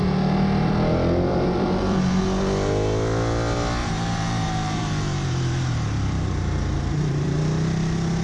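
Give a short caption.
Sportbike engine heard from the rider's seat, accelerating and easing off through a series of bends, its note rising and falling again and again as the rider works the throttle and gears, with steady wind and road noise underneath.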